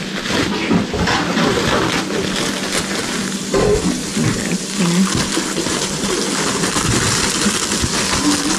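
Thin plastic produce bag crinkling and rustling as bok choy is shaken out of it into a plastic bowl, with a sharp knock about five seconds in. A faint steady low hum sits underneath.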